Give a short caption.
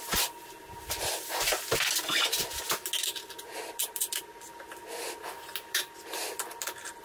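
Scattered light clicks, taps and rustles of hand tools being picked up and handled at a workbench.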